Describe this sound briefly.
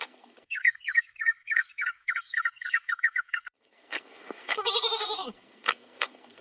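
Sheep bleating.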